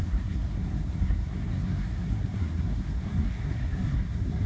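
Cabin noise of a Boeing 737-800 on final approach, heard from a window seat over the wing: a steady, loud low rumble of the CFM56 engines and airflow.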